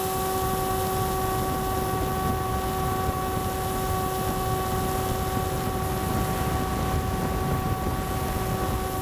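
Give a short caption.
Electric motor and propeller of an FPV radio-controlled plane whining at a steady pitch, picked up by the onboard camera, with wind rushing over the airframe.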